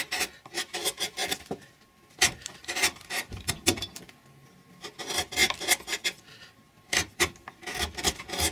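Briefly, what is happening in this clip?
Wide woodcarving gouge pushed by hand through a block of wood in quick, short cuts, shaving after shaving, as the ridged surface is smoothed into a level plane.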